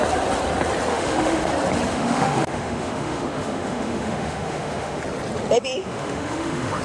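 Steady rush of an indoor fountain's water jets splashing into the basin, under a background of voices. Two short voice sounds rise out of it near the end.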